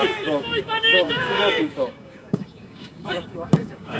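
Players' voices calling out across the pitch, then two sharp thuds of a football being kicked, a little over a second apart.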